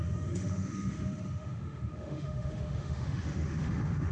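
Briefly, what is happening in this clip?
A domestic cat purring steadily, a continuous low pulsing rumble, while it rolls contentedly on its back.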